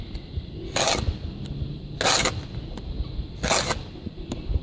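Steel mason's trowel scraping through wet cement mortar, three short rough scrapes about a second and a half apart.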